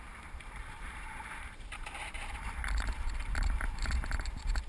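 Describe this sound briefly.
Cyclocross bike rolling fast down a dry dirt singletrack: a steady rolling rush of the tyres on the loose surface, with the bike and camera mount knocking and rattling over bumps.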